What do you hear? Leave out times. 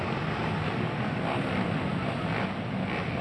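A pack of motocross dirt bikes lined up at the starting gate, many engines running and revving at once in a steady, unbroken blend, with crowd chatter underneath.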